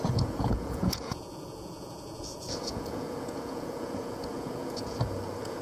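Steady low background hum of a machine shop, with a few soft knocks and clicks in the first second or so.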